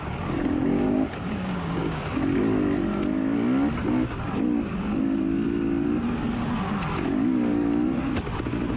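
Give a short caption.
Racing engine running hard, revving up and easing off over and over.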